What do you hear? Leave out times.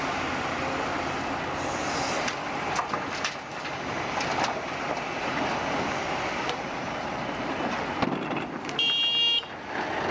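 Liebherr 946 hydraulic excavator's diesel engine working under load as it swings and dumps soil into a tipper truck.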